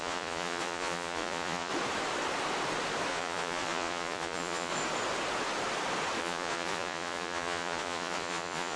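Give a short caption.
Steady rush of a mountain stream.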